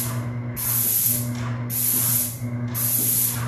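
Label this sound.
paint sprayer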